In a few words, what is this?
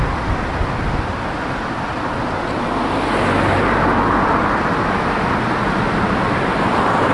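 car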